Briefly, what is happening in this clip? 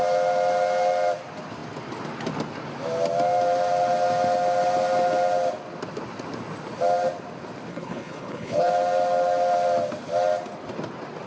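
Small-gauge steam locomotive's whistle blowing a chord of several notes in four blasts, long, long, short, long, the pattern of the standard road-crossing signal.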